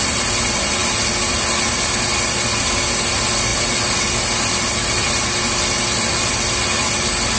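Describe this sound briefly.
Brake lathe spinning a brake rotor while its cutting bits skim the rotor faces: a steady whir and hiss of the resurfacing cut, which trues a warped rotor.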